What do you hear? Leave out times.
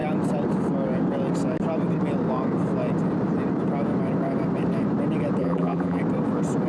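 Steady, loud cabin noise of a jet airliner's engines and airflow heard from a passenger seat just after takeoff, with faint voices over it.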